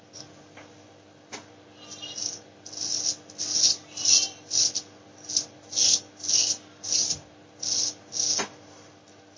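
Straight-razor blade scraping through lathered stubble on the jaw and chin, in a run of short strokes at about two a second, starting about one and a half seconds in.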